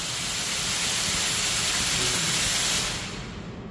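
Stainless-steel retort sterilizer venting its pressure before the door is opened: a loud, steady hiss of escaping steam and air that fades away about three seconds in.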